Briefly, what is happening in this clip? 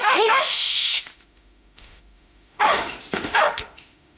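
A dog barking in short bursts: a single bark.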